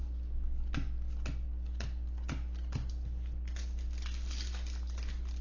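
Foil trading-card pack wrappers crinkling and tearing as packs are opened and cards handled, with light ticks about twice a second, then denser crinkling from about two-thirds of the way in.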